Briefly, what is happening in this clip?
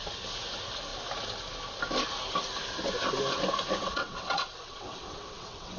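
Onions frying in hot oil in a metal pot.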